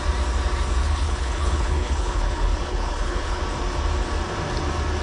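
CNC milling machine running, its Z-axis servo driving the spindle head down under hand-wheel control: a steady hum over a strong low rumble.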